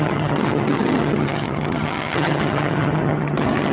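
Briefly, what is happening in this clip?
Aerial mascletà: a dense, continuous barrage of firecracker bangs bursting in the sky, the sharp reports running into one another without a break.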